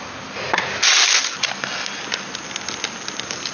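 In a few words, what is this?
match and fire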